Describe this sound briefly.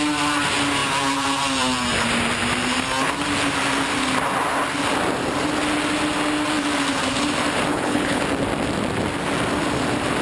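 A TBS Discovery quadcopter's motors and propellers whining steadily in flight, heard from its onboard camera over a steady rush of wind noise.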